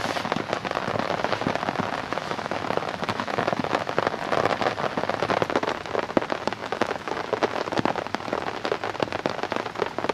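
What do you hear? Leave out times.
Heavy rain falling steadily on a tarp shelter, a dense, even patter of drops.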